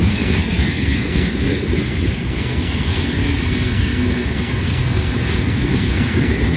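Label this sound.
train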